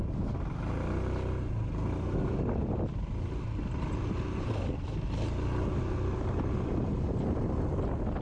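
Yamaha S-MAX 155 scooter's single-cylinder four-stroke engine pulling away from a stop and running steadily at riding speed. It comes in suddenly loud right at the start.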